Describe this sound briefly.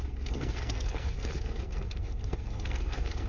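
Rustling and light clicks of things being handled inside a car, over the steady low hum of the car's idling engine.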